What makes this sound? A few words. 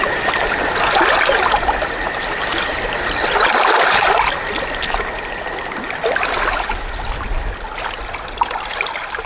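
stream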